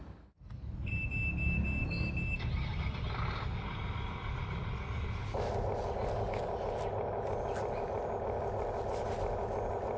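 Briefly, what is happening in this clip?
Small electric motors and gears of a Huina remote-control excavator whining as it drives its tracks and works its arm, the tone changing as different motors start and stop.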